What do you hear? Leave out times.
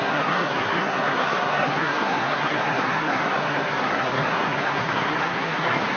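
Steady rush of a creek pouring over small rock cascades.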